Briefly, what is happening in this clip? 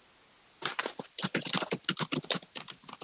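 Typing on a computer keyboard, faint.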